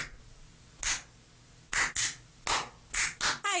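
Hand claps, about eight single claps, spaced about a second apart at first and coming quicker near the end.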